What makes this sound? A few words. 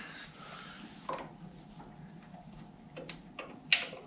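handling noise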